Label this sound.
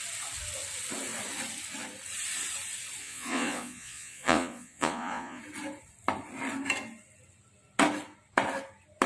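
frying pan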